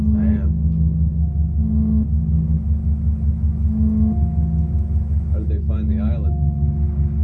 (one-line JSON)
{"title": "Camp Exodus - Balz is playing the tapes at the Camp Exodus", "date": "2009-08-02 17:24:00", "description": "camp exodus is a performative architecture, a temporary laboratory, an informative space station in the format of a garden plot.\norientated on the modular architectures and \"flying buildings\", the camp exodus compasses five stations in which information can be gathered, researched, reflected on and reproduced in an individual way. the camp archive thus serves as a source for utopian ideas, alternative living concepts, visions and dreams.\nBalz Isler (Tapemusician) was invited to experiment with Gordon Müllenbach (Writer).", "latitude": "52.51", "longitude": "13.40", "altitude": "44", "timezone": "Europe/Berlin"}